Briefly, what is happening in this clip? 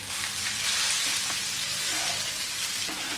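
Hot oil tempering in a kadai sizzling as cooked rice is tipped in and stirred through with a wooden spatula.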